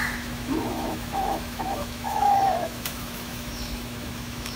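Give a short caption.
Birds calling.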